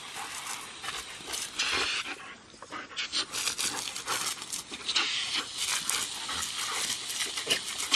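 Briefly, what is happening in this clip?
A German Shepherd panting while a garden hose spray nozzle hisses steadily.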